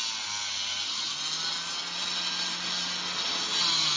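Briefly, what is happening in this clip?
Handheld electric marble cutter with a diamond blade cutting a wet marble floor strip: a steady, loud grinding hiss, its motor pitch rising and falling as the feed load changes.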